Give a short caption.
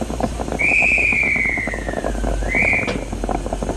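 Narrow-gauge steam train running, a steady low rumble with dense rattling from the train.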